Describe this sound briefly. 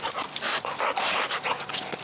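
Dogs panting in quick, rapid breaths after running, coming in several louder bouts.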